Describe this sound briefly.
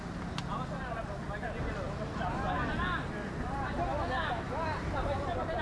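Steady wind and road rumble on a camera riding a bicycle through town traffic.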